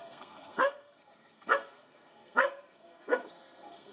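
A dog barking: five sharp barks, a little under a second apart.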